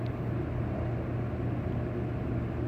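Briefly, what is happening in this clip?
Steady low machine hum with an even hiss over it, unchanging throughout: background room noise.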